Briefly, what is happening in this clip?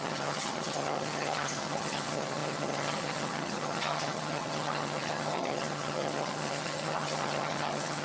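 Japanese rotary-drum garbage truck compacting refuse in its rear hopper. It makes a continuous crunching and crackling over the steady drone of the truck's engine driving the compactor.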